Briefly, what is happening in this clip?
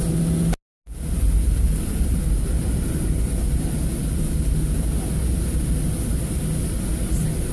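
Cabin noise of a Boeing 737-700 taxiing, its CFM56-7B engines running at low power: a steady low rumble with a faint hum.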